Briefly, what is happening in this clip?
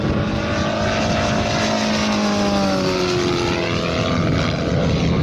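Engine of a radio-controlled model monoplane flying past, its note falling in pitch as it goes by.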